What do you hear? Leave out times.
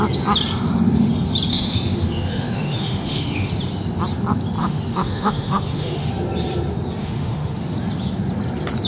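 Small birds chirping and singing all around.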